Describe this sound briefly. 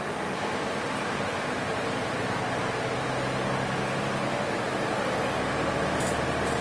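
Cabin noise inside a Mercedes-Benz Citaro city bus under way.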